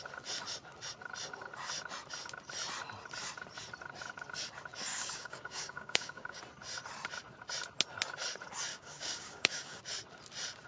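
Repeated rasping, scraping strokes, about two or three a second, with a few sharp clicks in the second half.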